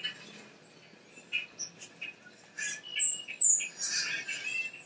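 Small songbirds chirping and calling at a feeder, heard through a television's speakers from a bird video. Scattered short chirps come first, then a couple of sharp high notes about three seconds in, and busier chattering near the end.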